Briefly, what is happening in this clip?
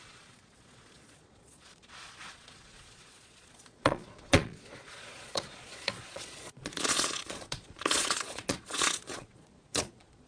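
Slime being squeezed, pressed and stretched by hand: dense crackling and popping of trapped air, in clusters with a few quieter stretches between them.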